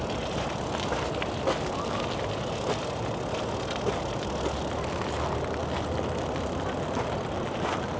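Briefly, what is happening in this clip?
Outdoor city ambience: a steady hum of distant traffic.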